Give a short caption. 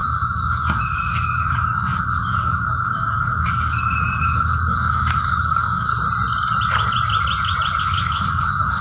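Cicada chorus droning steadily and unbroken.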